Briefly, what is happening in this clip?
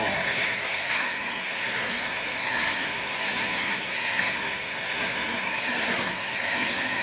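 Siemens EU44 electric locomotive and its passenger coaches passing at speed.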